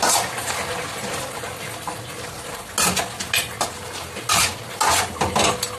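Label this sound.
spoon in pot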